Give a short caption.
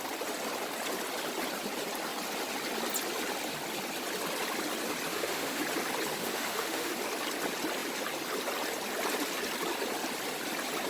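Stream water running steadily over rocks.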